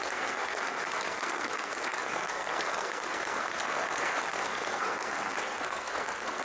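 A large audience applauding: a dense, steady round of clapping.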